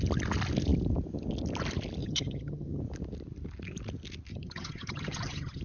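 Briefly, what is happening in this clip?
Hands squelching and sloshing through wet tidal mud, with a few sharp clicks as a handful of shells knock together, over a low rumble on the microphone.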